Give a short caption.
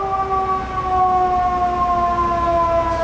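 FDNY fire engine's mechanical siren, wound up and now running down, its wail sinking slowly in pitch.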